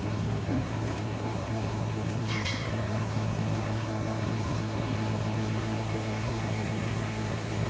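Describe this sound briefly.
Massey Ferguson 240 tractor's three-cylinder Perkins diesel engine running steadily under way, heard from the driver's seat beside the exhaust stack.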